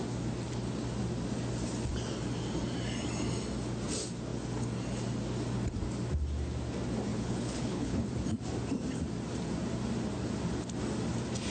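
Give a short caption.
Bible pages rustling and turning as a congregation opens to a passage, over a steady low hum and rumble of room noise, with scattered small clicks.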